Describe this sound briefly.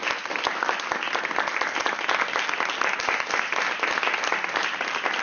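Audience applauding: a dense, steady round of clapping from many hands.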